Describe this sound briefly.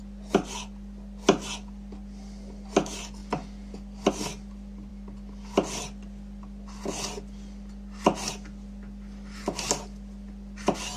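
Kitchen knife slicing a red sweet pepper into strips on a wooden cutting board.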